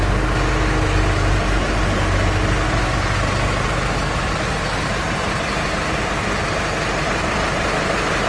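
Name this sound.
engine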